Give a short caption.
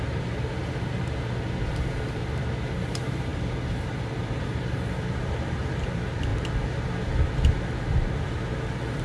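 A steady low mechanical hum, like a fan or air conditioner running.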